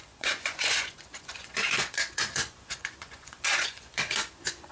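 Clear plastic MiniDisc cases and discs being handled on a wooden tabletop: irregular hard plastic clicks, taps and short scrapes.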